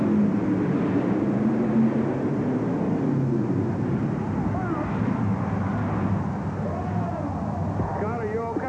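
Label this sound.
monster truck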